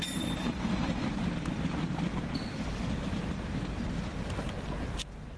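Freightliner intermodal container train's wagons rolling past over the junction, a steady rumble of wheels on rail, with a faint high tone twice. The noise drops suddenly about five seconds in.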